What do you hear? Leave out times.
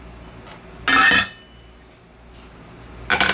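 Metal kitchen utensils clinking and scraping against a ceramic mixing bowl and a wooden cutting board: a few short clatters.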